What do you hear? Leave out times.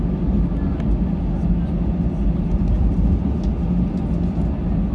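Airbus A320 cabin noise while taxiing: a steady low rumble from the engines at taxi power and the airliner rolling along the taxiway, heard from inside the cabin.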